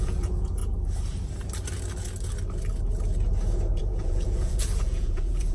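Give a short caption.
Close-up eating sounds of crispy fried chicken: chewing and crunching.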